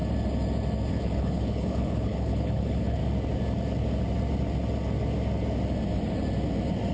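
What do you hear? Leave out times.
Aeroprakt A22LS ultralight's Rotax 912 four-cylinder engine and propeller running at a steady, unchanging power, heard loud from inside the cockpit.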